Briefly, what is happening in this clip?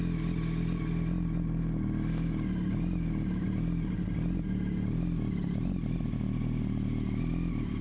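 2007 Yamaha R1's inline-four engine idling steadily, just after starting up, through an aftermarket slip-on exhaust.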